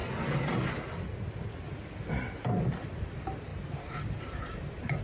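Cookware being shifted on a steel wood-stove top: a frying pan scraping across the metal about half a second in, a single sharp metal clank near the middle, then three quick clicks near the end as a wooden spatula goes into the pan.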